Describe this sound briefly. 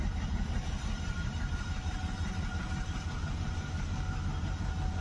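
WDM3A diesel-electric locomotive's ALCO 16-cylinder engine running with a deep, steady rumble as it draws a goods train past.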